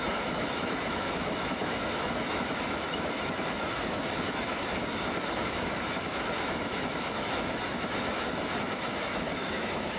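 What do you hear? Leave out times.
Class 242 electric locomotive hauling a long train of tank wagons past close by. The wheels give a steady rolling rush.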